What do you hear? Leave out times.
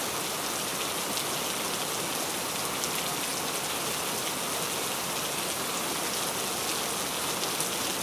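Steady rain.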